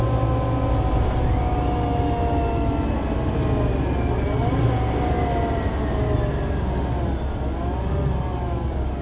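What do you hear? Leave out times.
Solaris Urbino 18 IV articulated bus with a DAF diesel engine and Voith Diwa 6 automatic gearbox, running at a steady speed with a low drone and a drivetrain whine.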